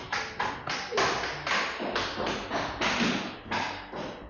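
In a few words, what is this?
footsteps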